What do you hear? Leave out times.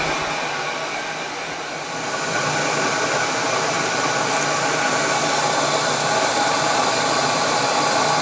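Vertical milling machine running, its spindle turning a 3/16-inch end mill that drills a hole through a steel axle held in the vise.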